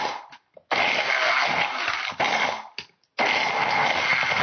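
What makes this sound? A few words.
immersion blender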